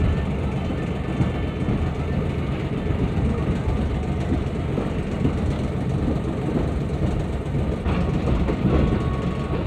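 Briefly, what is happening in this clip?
Shalimar Express passenger train running along the track, heard aboard a coach: continuous rumble of wheels and coach.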